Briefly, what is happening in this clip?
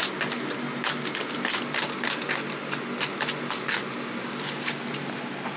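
A kitten's claws scrabbling and scratching at the inside of a lampshade.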